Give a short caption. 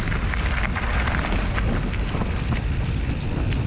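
Wind rumbling over the microphone of a mountain bike rider riding down singletrack, with irregular rattles and clicks from the bike over rough ground.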